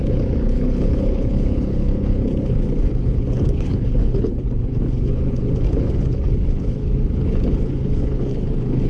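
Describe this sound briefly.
ATV engine running steadily under way, a constant drone as the quad drives across a rough field track.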